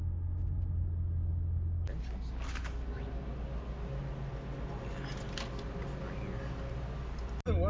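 A 2023 Mustang GT's 5.0-litre V8 idling, a steady low rumble heard inside the cabin. About one and a half seconds in it cuts off abruptly to quieter indoor background noise, which runs until a brief dropout near the end.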